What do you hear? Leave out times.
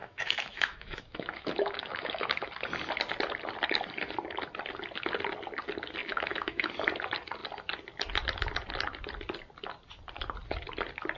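A freeze-dried smoothie pouch being shaken hard to mix water into the powder: liquid sloshing inside and the packet crackling in a fast, continuous run.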